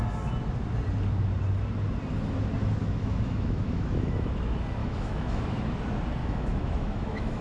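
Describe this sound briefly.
A rail train rumbling past in street traffic.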